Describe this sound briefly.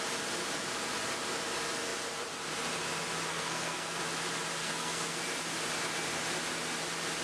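Wide-belt sander running with a walnut plank feeding through it on a 100-grit pass: a steady loud rushing noise over a low, even hum.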